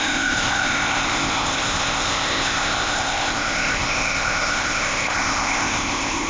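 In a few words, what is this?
window-cleaning robot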